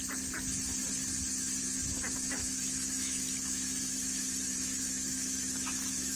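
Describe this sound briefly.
Garden hose water splashing steadily onto gravel, over a steady low hum.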